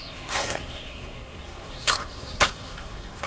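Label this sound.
digging tool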